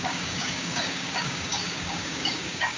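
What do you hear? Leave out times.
Flour-mill wheat-washing machinery running with a steady rushing hiss.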